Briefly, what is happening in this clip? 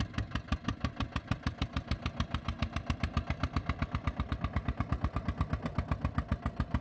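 Diesel engine of a 35-horsepower tractor working a homemade front loader, running with a steady, rapid beat.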